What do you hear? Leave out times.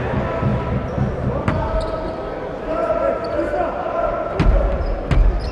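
Basketball dribbled on a hardwood court, with short sneaker squeaks from players cutting on the floor, over arena crowd noise and voices.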